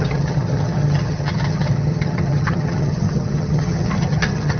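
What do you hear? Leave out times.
Mouldboard plough pulled through grass sward by a tractor, heard close from the plough frame: the tractor engine drones steadily under load while the plough bodies tear and turn the turf, with scattered clicks and cracks from soil and stones.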